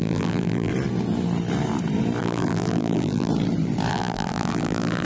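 Several two-valve underbone motorcycle engines racing on a dirt track, revving up and down as the bikes take the jumps.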